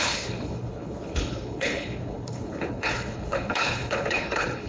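Mussel shells and plates being handled by hand while eating: a series of about eight sharp clicks and clinks, the loudest right at the start and several close together in the second half.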